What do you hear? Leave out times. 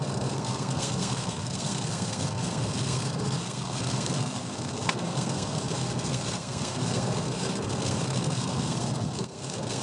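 Steady road and engine drone heard from inside a moving car on wet roads, with a constant hiss of rain and tyre spray.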